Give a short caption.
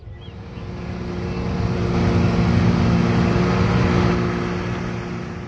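Small birds chirping in short, quick calls over a low rumble.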